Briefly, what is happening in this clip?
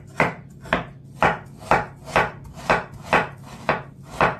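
Kitchen knife chopping strawberries finely on a wooden cutting board.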